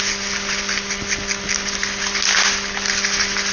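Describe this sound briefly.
Ground almonds being shaken out of a bag into a mixing bowl: crinkly rustling of the bag and a soft patter of the falling meal.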